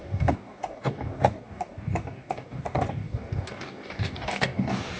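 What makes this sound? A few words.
turn signal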